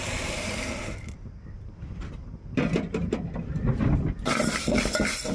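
Split moong dal poured into a dry metal pot: a rushing hiss of falling grains for about a second and a half. From about two and a half seconds in, the lentils rattle and scrape as a metal spoon stirs them to dry-roast.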